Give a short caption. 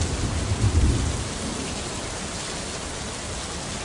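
Steady rain falling.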